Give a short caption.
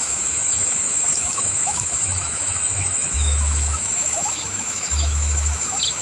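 Steady high-pitched chirring of insects in the rice fields, with scattered faint crackles from a small burning straw-and-grass fire and occasional low rumbles.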